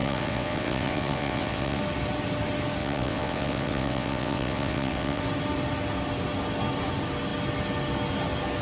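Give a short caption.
Anderson PTP-3013 CNC machining centre working a wood panel: the spindle runs with a steady whine over the noise of cutting and the machine's motion.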